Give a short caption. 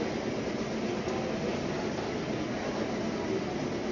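Steady mechanical whir and hiss of room background noise.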